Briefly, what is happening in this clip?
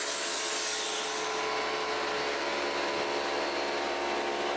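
Air compressor running with a steady hum while a blow gun blasts compressed air at a fidget spinner.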